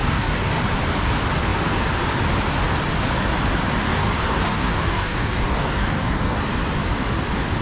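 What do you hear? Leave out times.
Steady rushing noise with no distinct events, of the kind made by wind or running water in the open.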